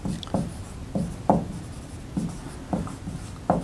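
Marker writing on a whiteboard: faint, short strokes of the tip across the board, about seven of them spaced irregularly.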